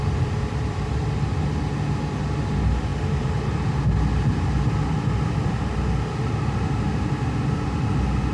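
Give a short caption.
Tram running, heard from inside the car: a steady low rumble of the wheels on the rails.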